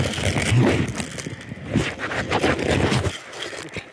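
Rustling and knocking handling noise from a phone camera rubbing against clothing as its wearer moves, loud and irregular for about three seconds, then dropping away.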